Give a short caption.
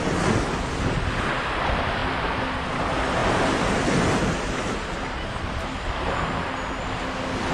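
Surf on a sandy beach.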